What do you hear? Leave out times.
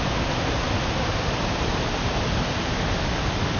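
Waterfall.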